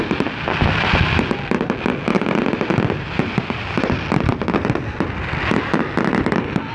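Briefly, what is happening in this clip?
A fireworks display in full barrage: a dense, rapid run of shell bursts and crackles, one on top of the next with no gap.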